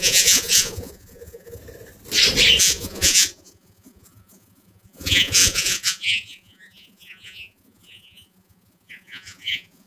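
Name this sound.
budgerigar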